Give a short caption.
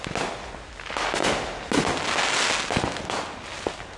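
Fireworks going off all over a town: a steady run of bangs and bursts at many distances.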